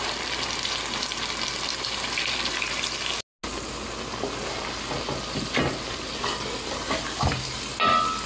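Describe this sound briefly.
Wooden spoon stirring meat and whole potatoes in a thick sauce in a metal cooking pot on the stove, over a steady sizzle.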